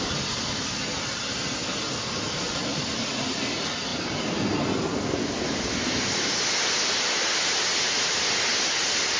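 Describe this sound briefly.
USATC S160 2-8-0 steam locomotive arriving with a steady hiss of steam.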